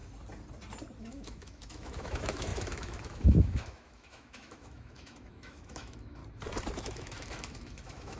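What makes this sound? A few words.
pigeon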